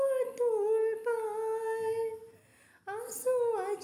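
A woman singing unaccompanied, carrying the tune in long wordless held notes that glide between pitches; the voice stops a little past two seconds in and picks up the next phrase near three seconds.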